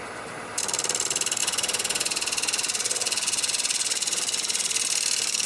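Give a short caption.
Handheld air-powered rotary sander worked against a spinning poplar turning on a wood lathe, switched on and off: long runs of hissing and rubbing.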